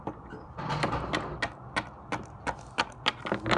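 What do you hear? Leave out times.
Plastic Littlest Pet Shop figurine tapped across a wooden tabletop by hand to make footsteps.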